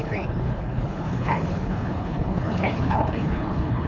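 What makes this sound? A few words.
car interior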